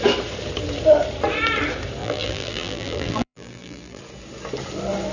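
Chopped vegetables sizzling in a non-stick kadai as a wooden spatula stirs and scrapes them, with a few light knocks of the spatula against the pan. The sound cuts out for an instant about halfway, then the sizzle goes on more quietly.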